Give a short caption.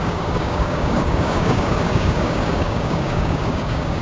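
Wind buffeting the helmet-mounted microphone at motorway speed, over the steady hum of a Suzuki Bandit 650's inline-four engine cruising.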